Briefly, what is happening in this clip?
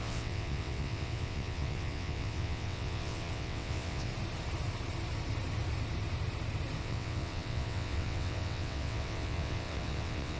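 Scania R tractor unit's engine idling steadily, a low, even rumble heard from inside the cab.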